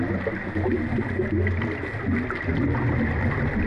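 Gurgling, bubbling water heard underwater, with a faint steady high tone.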